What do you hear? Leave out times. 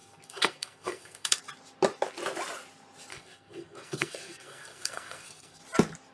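Cardboard product box being handled and opened: irregular clicks, taps and knocks with short scrapes and rustles of cardboard.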